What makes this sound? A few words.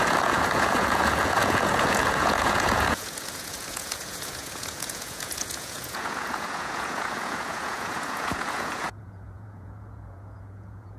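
bird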